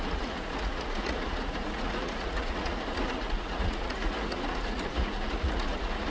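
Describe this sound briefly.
A steady, even rushing noise like heavy rain.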